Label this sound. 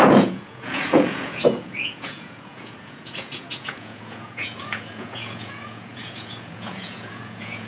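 plywood sheet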